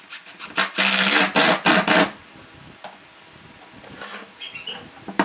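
Makita cordless driver sinking a screw into pine boards, running loud in two quick spells about half a second in, for about a second and a half in all. Light handling clicks come before it, and a single knock of the wood near the end.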